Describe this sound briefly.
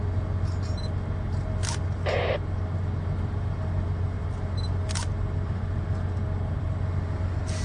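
Steady low machinery hum aboard a bulk carrier at anchor.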